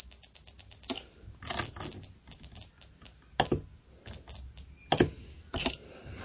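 Jeti DS-24 radio control transmitter giving short high key beeps in quick runs, about eight a second at first and then in smaller groups, as the cursor is stepped across its on-screen keyboard. Soft button clicks fall between the runs.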